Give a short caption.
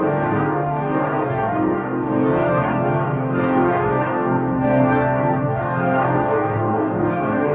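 Several church bells ringing together, their strokes overlapping without a break.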